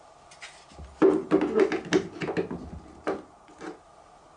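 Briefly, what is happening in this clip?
Wooden marble-run track pieces handled and set onto their supports: clusters of hard wooden clacks and knocks.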